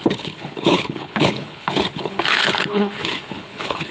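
Wooden pestle knocking and grinding in a bamboo-tube mortar, pounding chillies in irregular strikes about twice a second, with a buzzing sound around the middle.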